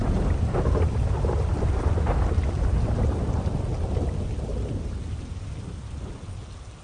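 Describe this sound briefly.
A long roll of thunder over steady rain.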